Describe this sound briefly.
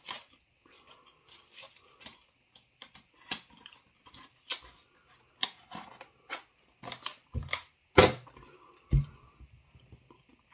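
Mouth-closed chewing of a crunchy spicy chip.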